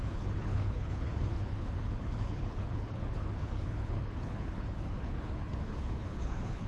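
Moving escalator running with a steady low rumble, with one short click right at the start.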